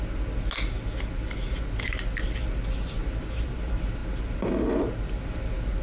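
Handling noise of small makeup items: a sharp click about half a second in, a few lighter clicks soon after, and a short dull knock about four and a half seconds in, over a steady low hum.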